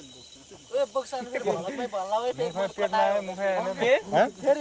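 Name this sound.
speech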